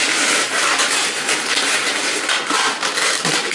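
Inflated latex twisting balloons being squeezed and rubbed against one another, giving scattered squeaks and rubbing noises, the sharpest a little under two and a half seconds in.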